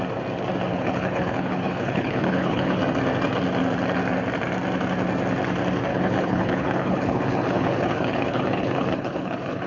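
Nine-cylinder radial engine of a propeller aerobatic plane running steadily in flight overhead, a continuous drone that dips slightly near the end.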